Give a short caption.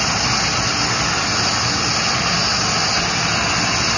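A steady, even hiss with no other events.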